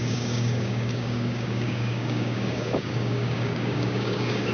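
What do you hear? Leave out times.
City street traffic: a steady engine hum from nearby vehicles.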